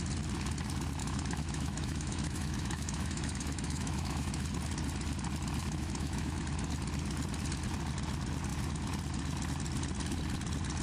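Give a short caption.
Air Tractor crop-duster's engine idling steadily on the ground before take-off, a constant low-pitched drone that does not change.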